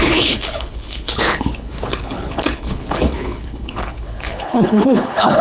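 A crisp bite into a piece of Chicago-style pizza crust close to the microphone, then crunchy chewing with a string of short sharp crunches. A voice sounds near the end.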